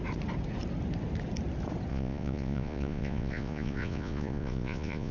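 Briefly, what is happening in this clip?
A toy poodle playing with a ball on grass close to the microphone: irregular short clicks and rustles of its movement and breathing over a steady low rumble.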